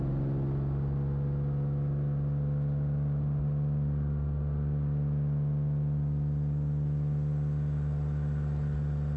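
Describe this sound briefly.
BMW E36 race car engine, heard from on board, running loud and steady.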